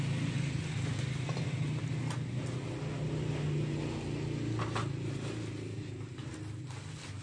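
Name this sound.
engine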